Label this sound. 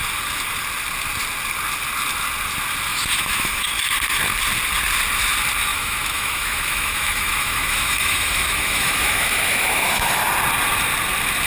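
wind noise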